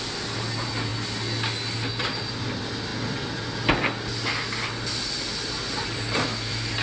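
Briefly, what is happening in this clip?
Automatic double-side (DD) trimming saw line for film-faced plywood running.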